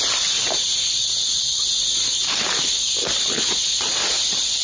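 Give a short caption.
Rainforest insects keep up a steady high drone while fern fronds rustle, with several sharp snaps as they are grabbed and torn off for a bundle.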